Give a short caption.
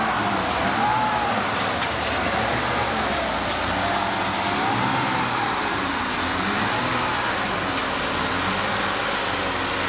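2006 Ford Five Hundred's 3.0-litre V6 running under the open hood, its revs rising and falling again and again.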